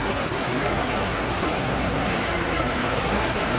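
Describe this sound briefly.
Heavy typhoon rain pouring onto open pavement, a dense steady hiss. A few low thumps hit the microphone.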